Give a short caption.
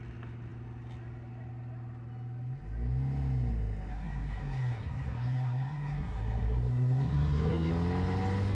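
Jeep engine running under way, heard from inside the cabin as a steady low drone.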